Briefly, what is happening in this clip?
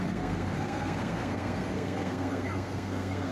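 Rubber-tyred Mexico City Metro Line 2 train running, heard from inside the carriage.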